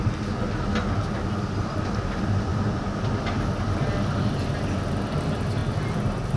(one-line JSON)
{"title": "Buitenhof, Den Haag, Nederland - Buitenhof on Easter day.", "date": "2015-04-05 15:10:00", "latitude": "52.08", "longitude": "4.31", "timezone": "Europe/Amsterdam"}